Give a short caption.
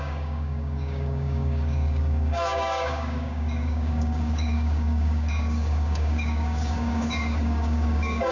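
CSX GP60 diesel locomotive's Nathan K5LA chime air horn sounding a series of blasts as the train approaches.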